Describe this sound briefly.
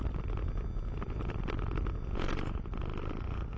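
Diamond DA20-C1's Continental IO-240 four-cylinder engine at full takeoff power, heard inside the cockpit as a steady drone over a low rumble.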